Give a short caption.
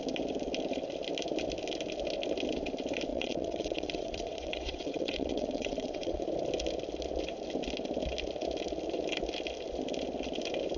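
Small underwater vehicle's motor running steadily underwater, heard through the camera housing, with a constant crackle of small clicks.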